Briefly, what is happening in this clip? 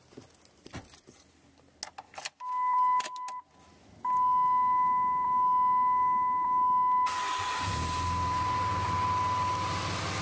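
Keys jangling and handling clicks.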